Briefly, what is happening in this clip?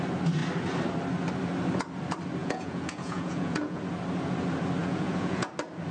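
Busy street-food kitchen ambience: a steady hum with murmured background voices, broken by scattered sharp knocks and clanks a few times.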